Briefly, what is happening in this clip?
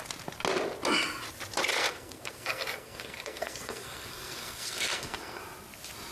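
DeWalt 20V Max cordless screw gun driving screws through cement board into wall studs. Several short bursts of the motor spinning up and stopping.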